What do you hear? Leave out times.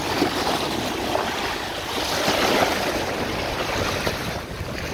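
Small sea waves washing and lapping against shore rocks, in rising and falling surges.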